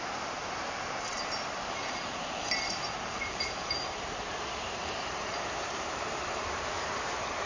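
A few light, high metallic tinkles in the first half, over a steady rushing background noise.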